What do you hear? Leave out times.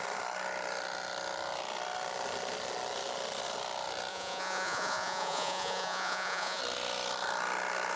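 Battery-powered handheld tea harvesting machine running as it shears tea shoots, a steady whine of motor and cutting blades.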